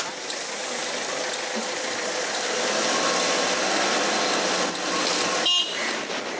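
Steady road and engine noise from a vehicle driving along a town street. A short vehicle-horn toot comes near the end and is the loudest sound.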